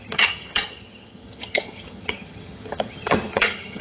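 Sharp metallic clicks and clanks, irregularly spaced, with a few close together near the end, from a ratcheting jack being worked to roll a big log over on a sawmill carriage.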